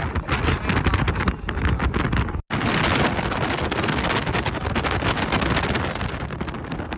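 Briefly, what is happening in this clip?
Wind buffeting the microphone in the open back of a moving pickup truck, over the truck's road and engine noise.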